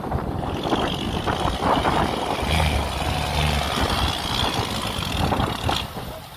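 Off-road 4x4's engine running under load, strengthening for a second or so about two and a half seconds in, with rough splashing noise over it.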